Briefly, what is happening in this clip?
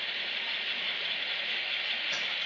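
HO-scale EMD F7A model locomotive's onboard sound decoder playing a steady diesel engine sound through its small speaker, high and tinny with almost no bass, as the model runs along the track.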